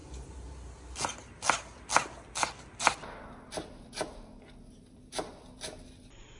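A knife chopping on a cutting board, about two strokes a second. Five firm strokes are followed by a few lighter ones with a short pause.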